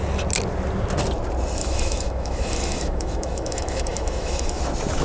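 Fishing reel and rod being worked while retrieving a jerkbait: faint scrapes and ticks with a sharp click about half a second in and another near the end, over a steady low rumble of wind on the microphone.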